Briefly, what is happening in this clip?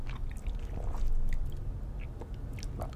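Close-miked eating: wet chewing and smacking mouth clicks on a soft cheesy dish, irregular and continuous, over a steady low rumble.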